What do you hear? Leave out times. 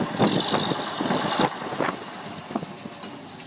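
Guy Wulfrunian double-decker bus's Gardner six-cylinder diesel running as the bus pulls away.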